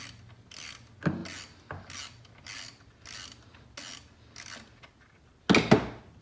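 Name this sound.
ratchet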